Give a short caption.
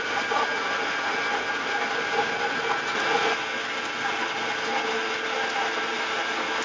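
Commercial bakery dough mixer running steadily, its motor and hook turning in the stainless-steel bowl as flour and water are mixed into dough: an even mechanical whir with a constant hum.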